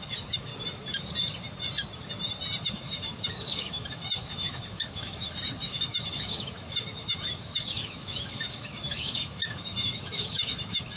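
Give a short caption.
Field ambience of insects and birds: a steady high insect drone.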